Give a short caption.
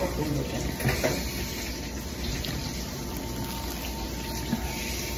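A person chewing a mouthful of toasted English-muffin sandwich close to the microphone: faint, irregular wet mouth sounds and small clicks.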